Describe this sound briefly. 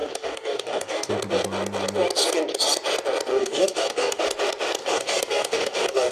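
P-SB11 spirit box sweeping through radio stations.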